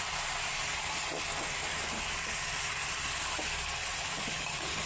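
Mutton, onions and spices sizzling in oil in an aluminium pressure cooker over a high flame while being browned (bhuna), a steady hiss with a few faint spatula scrapes.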